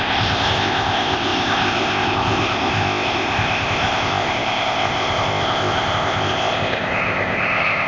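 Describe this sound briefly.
Belarus 510 tractor's diesel engine labouring under a heavy load, running steadily at high power as it pulls a loaded sugarcane trolley up a ramp.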